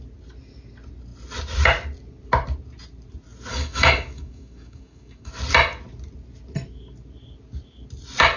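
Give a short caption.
Kitchen knife cutting apples on a cutting board.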